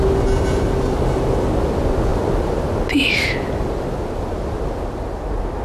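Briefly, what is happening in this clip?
Whispered voice over a breathy, hissing backdrop that slowly fades out.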